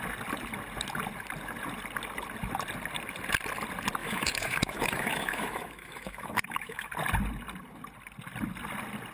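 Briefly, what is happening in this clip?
Water splashing and rushing around a playboat kayak, with paddle strokes in the water, heard from a camera on the boat's deck. It is muffled and quieter while the camera is underwater.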